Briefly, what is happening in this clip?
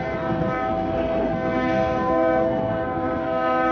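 Diesel locomotive's air horn blowing a long, loud chord of several notes together, with the locomotive's engine running beneath it.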